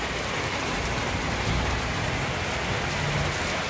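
Steady rain falling on hard surfaces, a loud, even hiss.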